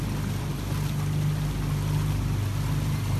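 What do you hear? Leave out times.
Fishing boat's engine running steadily, with water rushing along the hull.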